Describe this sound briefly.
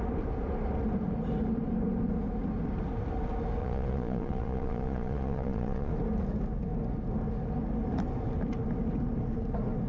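Loud, steady wind rush on the microphone of a camera riding on a racing bicycle at speed, with a constant hum underneath.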